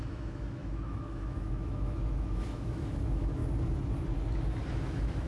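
A steady low rumble with a held mechanical hum, and a faint higher tone over it from about half a second in to about three and a half seconds in.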